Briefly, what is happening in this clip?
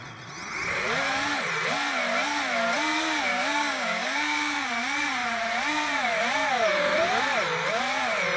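FPV quadcopter's brushless motors and propellers buzzing close to the onboard camera, the pitch constantly rising and falling with the throttle.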